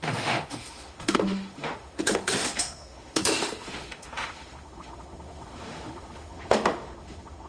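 A wooden crate and objects around it being handled: a run of knocks and light clinks over the first few seconds and one sharp knock near seven seconds in. A low steady hum sits underneath from about five seconds in.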